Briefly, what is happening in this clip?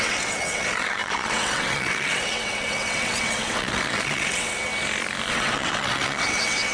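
Compass Chronos 700 electric RC helicopter flying 3D aerobatics at a low 1400 rpm headspeed: a steady motor and gear whine under repeated surges of rotor blade noise as the blades load up in the manoeuvres, about a dozen of them.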